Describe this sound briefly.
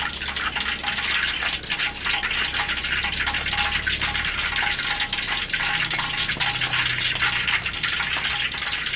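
A wok of vegetable soup heating towards the boil on a gas burner.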